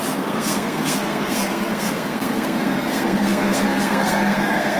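Felt nib of a whiteboard marker scratching on paper in quick, short, repeated strokes, about three a second, as a shape is filled in with ink.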